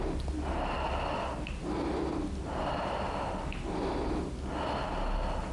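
A woman breathing in and out steadily and faintly while exercising, each breath about a second long, in an even rhythm.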